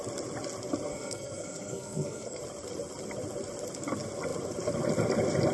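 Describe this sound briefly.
Underwater sound of a scuba dive: bubbling and gurgling from a diver's exhaled breath, with scattered clicks and crackles.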